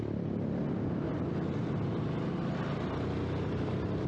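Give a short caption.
Yamaha underbone motorcycle's single-cylinder engine running while riding, its pitch rising and falling with throttle and gear changes.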